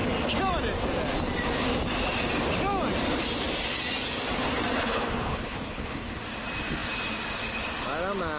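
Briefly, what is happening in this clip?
Double-stack intermodal freight cars rolling past close by.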